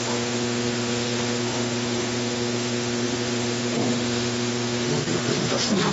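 Steady low electrical mains hum with faint hiss from the sound system, with a faint soft bump about three and a half seconds in.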